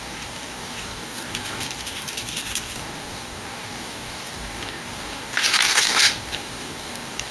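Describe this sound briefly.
Small plastic and metal parts of a 1997 Toyota 4Runner door courtesy light switch being handled and fitted back together.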